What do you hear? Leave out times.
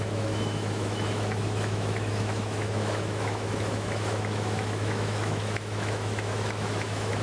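A boat's engine running steadily under way, a deep even drone, over the constant rush of water churning in the wake alongside.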